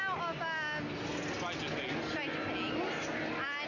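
Loud, high-pitched excited voices close to the microphone, over a dense, continuous din of a crowded outdoor event.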